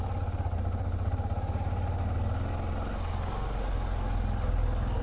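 Yamaha Serow 250's single-cylinder four-stroke engine running steadily at low revs as the motorcycle rolls slowly over a dirt track.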